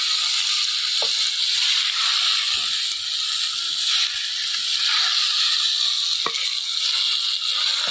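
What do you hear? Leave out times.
Cubed potatoes frying in a clay pot over a wood fire, a steady sizzle under the knocks and scrapes of a wooden spoon stirring them against the pot.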